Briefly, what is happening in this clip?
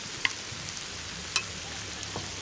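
Slices of beef sizzling on a dome grill pan, with chopsticks clicking against the meat and pan as the slices are turned.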